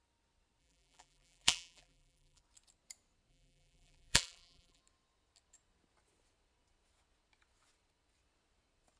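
Handling of an Echo CS-590 chainsaw: two sharp clacks of its plastic and metal parts, about one and a half seconds in and again near the middle, the second leaving a brief metallic ring, with lighter clicks and rattles between and after.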